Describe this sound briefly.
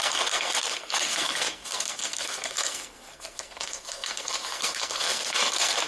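Brown kraft paper bag crinkling and rustling as it is unfolded and opened by hand.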